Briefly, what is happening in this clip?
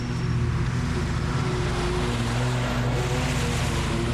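A lawn mower engine running steadily under load, a constant drone over a wash of cutting noise.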